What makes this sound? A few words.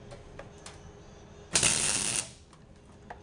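welder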